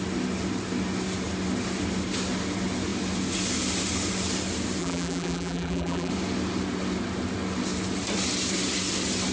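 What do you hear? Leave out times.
Stir-frying vegetables in a wok on a restaurant wok range: food sizzling in the hot wok, swelling several times, over a steady roar. A few sharp clanks of the metal ladle against the wok.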